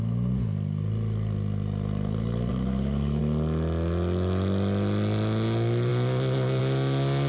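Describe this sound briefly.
Turbocharged Honda Civic Type R (FK8) four-cylinder running on E85 through a dyno pull.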